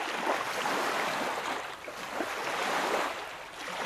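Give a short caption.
Ocean surf.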